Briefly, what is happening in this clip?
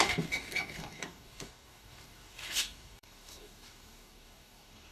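Footsteps and knocks of tools and wood being handled.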